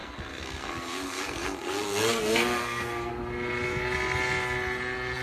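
Gasoline-engined radio-control 3D aerobatic airplane flying. Its engine and propeller note wavers and is loudest as it passes close about two seconds in, then holds a steady high pitch.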